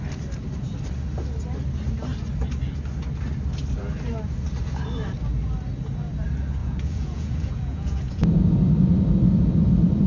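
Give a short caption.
Steady low rumble of an airliner cabin.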